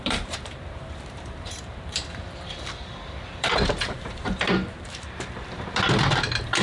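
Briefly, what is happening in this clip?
Clunks, clicks and latch knocks from the doors and tailgate of a Jeep Gladiator and from gear being handled around the truck. There are about nine sharp knocks at irregular intervals.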